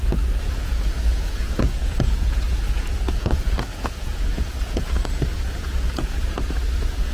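Light rain in a leafy forest: a soft steady hiss, with large drops falling irregularly from the trees as sharp ticks and taps, one to three a second, over a low steady rumble.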